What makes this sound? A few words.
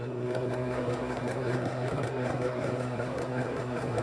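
sewing machine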